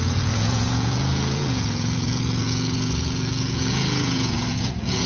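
Monster truck's engine revving hard as it drives up onto a row of cars to crush them. The engine pitch climbs for about a second and a half, falls back, holds steady, and rises again about four seconds in.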